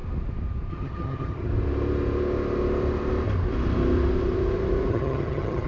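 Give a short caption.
Motorcycle engine running while riding.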